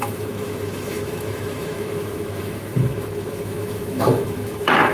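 Metal cookware clanking, two sharp clanks near the end, over a steady low hum. A softer knock comes about three seconds in.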